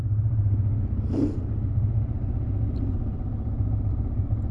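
Yamaha R15 V3's 155 cc single-cylinder engine idling steadily with its automatic fast idle held high just after starting, warming up before the ride. A brief rushing noise passes about a second in.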